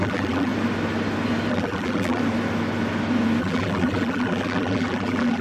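Gas heater running: a steady hum under an even hiss, unchanging throughout.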